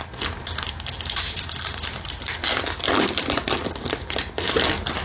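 Foil trading-card booster pack wrapper crinkling and crackling in irregular rustles as it is torn open and the cards are pulled out.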